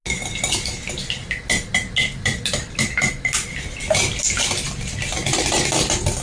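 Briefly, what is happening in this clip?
Stainless wire whisk beating eggs in a glass bowl: fast, faint ticking of the wires against the glass and slosh of the liquid.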